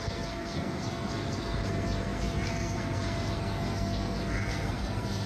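Many small birds chirping in quick, high notes, with a few crow caws about two and a half seconds in and twice near the end, over a steady low background rumble.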